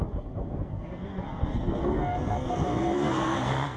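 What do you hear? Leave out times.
An enduro motorcycle racing along a dirt track comes up and passes close by at speed.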